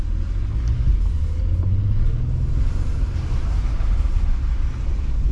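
Inside the cabin of a 2023 Honda Pilot TrailSport driving along a dirt trail: the V6 engine and all-terrain tyres make a steady low sound, the engine note rising slightly about two seconds in.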